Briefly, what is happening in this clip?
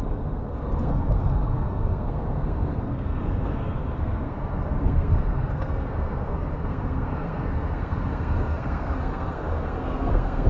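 Steady low rumble of a car driving on a city road.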